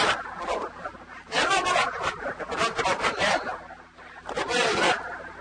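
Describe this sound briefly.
Speech only: a man talking continuously in a discourse, with short pauses between phrases.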